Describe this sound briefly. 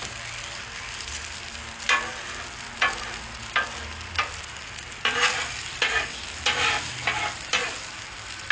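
Egg batter with shredded vegetables sizzling as it fries on a steel flat-top griddle.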